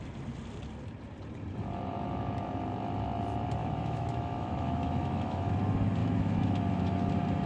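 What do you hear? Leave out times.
Caterpillar C13 diesel engine of a 2007 MCI D4500CL coach running under way, heard from on board.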